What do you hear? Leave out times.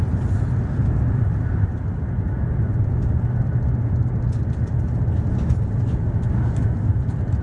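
Steady running noise of a Eurostar high-speed train at speed, heard inside the passenger carriage: a deep, even rumble with a few faint clicks.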